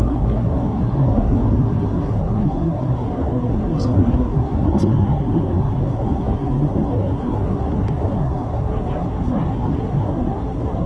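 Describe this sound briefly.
Interior noise of a Dodge Challenger SXT cruising on a highway: its 3.6-litre V6 running steadily under the hum of tyres and road noise, heard inside the cabin.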